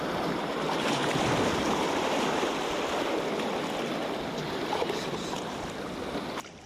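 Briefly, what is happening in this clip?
Seawater surging and sloshing through a rocky tide pool around a wader's legs, with wind noise on the microphone.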